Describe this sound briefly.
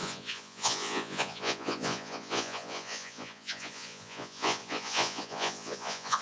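Close-up eating sounds: chewing and crunching of Korean side dishes and lettuce, with small clicks of chopsticks and a spoon against dishes.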